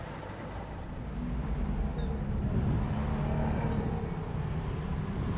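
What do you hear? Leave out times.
Street traffic.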